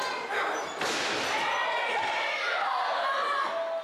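A wrestler's body hitting the wrestling ring's canvas mat with a thud about a second in, amid shouting voices from the crowd.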